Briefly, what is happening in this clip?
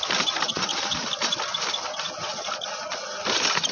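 A small engine running steadily, with many rattling clicks over it.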